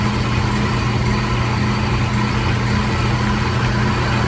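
Window air conditioner running: a steady low hum over a faint even hiss.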